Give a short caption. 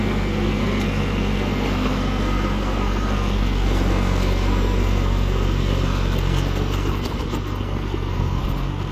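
Rice combine harvester running: its engine and threshing machinery make a dense, steady mechanical noise.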